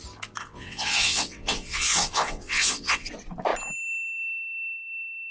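Close-miked biting and chewing of spicy braised seafood, with a rapid run of sharp crunchy, wet bites. About three and a half seconds in, this cuts off suddenly and a single steady high tone sounds for about two seconds.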